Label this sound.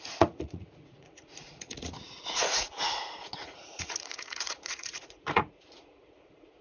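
cordless drill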